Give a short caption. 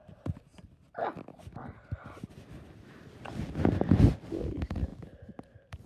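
A phone being handled and rubbed against fabric and fingers.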